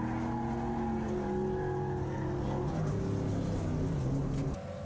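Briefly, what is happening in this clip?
Drift cars sliding with engines held high in the revs and tyres squealing.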